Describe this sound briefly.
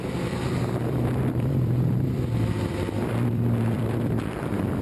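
Quadcopter's electric motors and propellers running loudly, heard from a camera mounted on the frame. The buzz shifts up and down in pitch as the throttle changes through turns.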